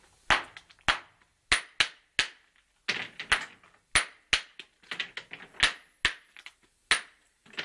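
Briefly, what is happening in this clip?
Cobblestone-cutting hammer striking white limestone blocks by hand, splitting them into paving cubes.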